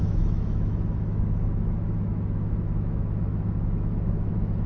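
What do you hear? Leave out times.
Steady cabin noise of a 2004 BMW E60 530i cruising on an expressway: a low, even hum from its 3.0-litre straight-six petrol engine mixed with tyre and road noise.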